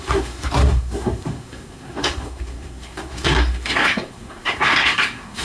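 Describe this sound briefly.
Someone clambering about a high built-in wall cupboard.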